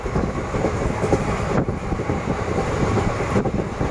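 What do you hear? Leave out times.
Passenger train running along the track, heard from on board: a steady rumble with an irregular clatter of the wheels and carriage.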